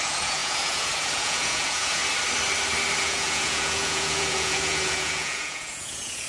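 Angle grinder with a thin cut-off disc cutting through a steel bicycle gear cog: a steady high whine with a grinding hiss under load. Near the end the pitch falls as the disc winds down, then the sound stops.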